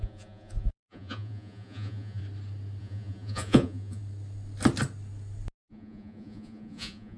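Kitchen knife cutting potato on a plastic chopping board: a few sharp knocks about three and a half and four and a half seconds in, over a steady low hum. After an abrupt cut, a quieter steady hum with a few faint ticks, with diced potato boiling in a saucepan.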